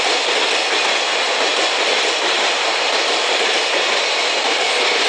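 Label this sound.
freight train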